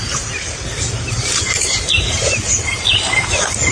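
Outdoor ambience: a steady low rumble with a few short bird chirps and some faint scattered clicks.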